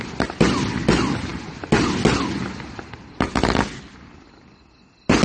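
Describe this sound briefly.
92-shot firework cake firing.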